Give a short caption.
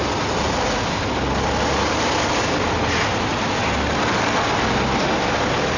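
Heavy demolition excavators running: a steady diesel engine rumble with scattered knocks and clanks as the machines work the scrap metal and rubble.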